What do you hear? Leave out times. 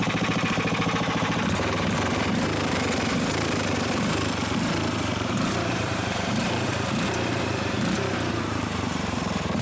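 Small single-cylinder OHV go-kart engine running after being pull-started, a fast steady firing through its rusty muffler.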